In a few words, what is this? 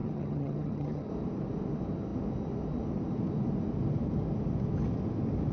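jet engine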